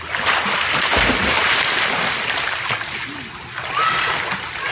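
A splash into a swimming pool: a sudden hit about a second in, then churning, sloshing water for a couple of seconds that dies down.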